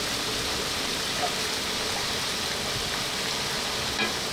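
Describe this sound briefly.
Battered chicken pieces deep-frying in a pot of hot oil, a steady bubbling sizzle.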